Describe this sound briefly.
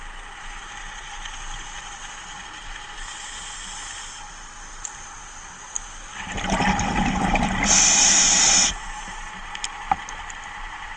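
Scuba diver breathing through a regulator underwater.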